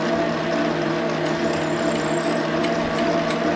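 Metal lathe running with a steady hum while a drill is fed into the spinning workpiece. A faint high whine rises briefly a little after one and a half seconds in.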